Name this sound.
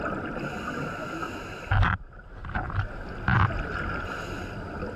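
scuba bubbles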